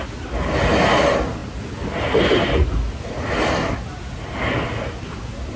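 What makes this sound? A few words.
breathing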